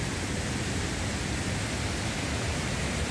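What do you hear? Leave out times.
Waterfalls and a fast river cascading over rocks: a loud, steady rush of water.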